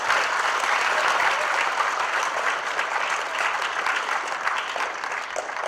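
An audience of schoolchildren applauding, dense and steady clapping that thins out a little near the end.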